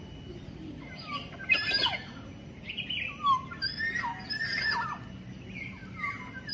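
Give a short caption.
Black-naped oriole (kepodang) singing and calling: a busy run of short whistled notes and slurred phrases.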